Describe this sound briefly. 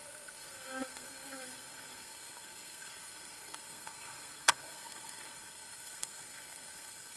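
Jungle insects buzzing and droning steadily, broken by scattered sharp clicks and snaps.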